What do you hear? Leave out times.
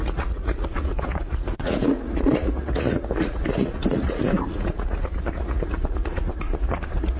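Close-miked eating sounds: chewing and crunching with scraping and many small clicks, going on without a break.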